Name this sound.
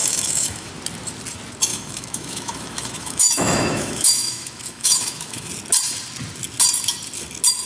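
thurible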